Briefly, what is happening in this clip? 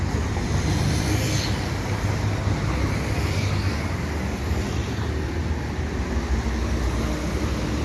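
A steady low rumble like a motor vehicle's engine running, with an even background noise.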